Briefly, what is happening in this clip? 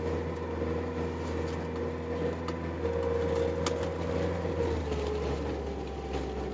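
Engine of an off-road vehicle running as it drives along a rutted dirt track.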